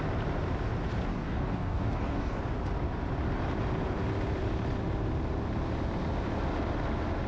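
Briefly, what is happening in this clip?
Motorcycle engine running steadily while riding, its note drifting up and down a little, under a constant rush of wind and road noise.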